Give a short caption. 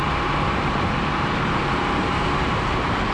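Container truck with a loaded semi-trailer driving past on a highway, its diesel engine and many tyres making a steady rumble along with the road noise of passing traffic.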